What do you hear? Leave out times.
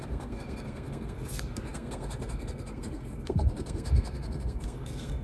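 Scratch-off lottery ticket being scratched: a continuous scraping of the latex coating off the card, with a few low knocks from handling.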